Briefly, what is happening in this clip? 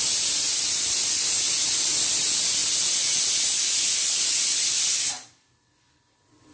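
Pressure cooker whistle.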